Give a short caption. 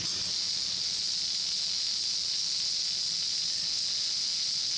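Arc welding by a 1997 Panasonic welding robot.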